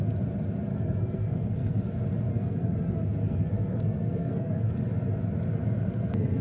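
Green Mountain pellet grill's fan running: a loud, steady low hum.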